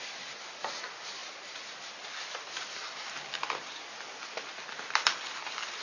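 Soft rustling and handling noises of a cardboard tissue box settled inside a shaggy plush tissue cover as it is pressed and then lifted, with a few light clicks and one sharper tap late on.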